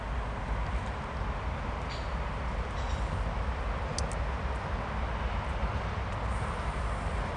Great Spotted Woodpecker drumming in September!!, Praha-Braník, 147 00 Praha 4, Czechia - Great Spotted Woodpecker drumming in september!
I have never heard a woodpecker drumming in September and indeed had no idea that they did. But here is one amongst the dominant traffic noise of this area. The woodpecker was busy for 2 minutes before this recording. It took that long to set up the recorder.
Praha, Česko, 8 September 2022